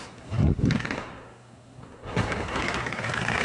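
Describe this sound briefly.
Two-panel folding bathroom door being opened.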